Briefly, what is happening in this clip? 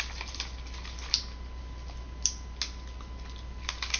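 Thin plastic water bottle being handled, crinkling and clicking irregularly.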